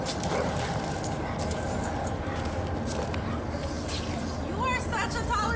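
Two dogs playing, with short scuffling clicks, then one of them giving high, wavering whines and yips about four and a half seconds in.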